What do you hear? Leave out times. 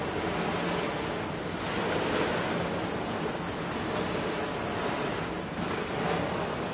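Small waves of the Genkai Sea washing ashore.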